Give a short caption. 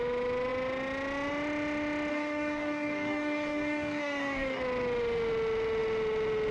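Electric motor and propeller of an XUAV Skysurfer RC plane whining in flight, heard through the onboard camera's microphone.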